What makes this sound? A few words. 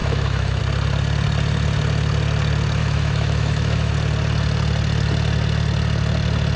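tractor engine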